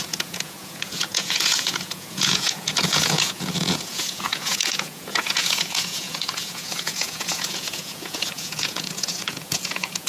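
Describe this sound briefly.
Origami paper being handled and folded by hand: irregular rustling and crisp crinkling, with sharp crackles as the paper is bent and creased.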